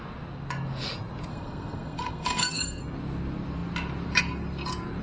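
Scattered metallic clicks and taps, with a brief ringing clink about two and a half seconds in, as a hacksaw and the cut steel pieces are handled; the sawing itself has stopped.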